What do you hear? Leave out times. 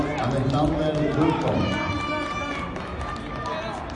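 Voices shouting coaching calls to a grappler across a sports hall.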